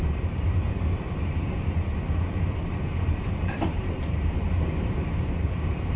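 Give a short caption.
VIRM double-deck electric train running on the line, heard from the driver's cab: a steady low rumble of wheels on rail, with a few faint clicks.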